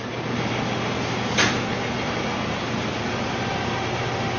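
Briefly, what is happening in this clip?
Hydraulic press brake running with a steady hum while sheet steel is bent and handled, with a few sharp knocks of the steel against the machine and tooling.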